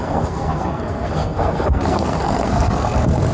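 Fat bike rolling along a dirt trail: a steady rumble of the wide tyres with wind on the microphone, and a few low thumps over bumps, the sharpest about halfway through.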